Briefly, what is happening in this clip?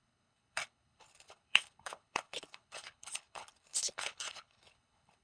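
Tarot cards being handled and drawn from the deck: a run of short, irregular snaps and flicks of card stock.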